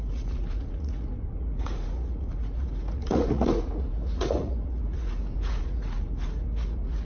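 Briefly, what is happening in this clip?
Fresh spinach leaves handled and scattered into a glass baking dish: soft rustling.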